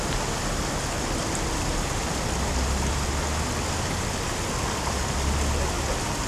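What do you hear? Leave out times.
Steady outdoor rushing noise, even and unbroken.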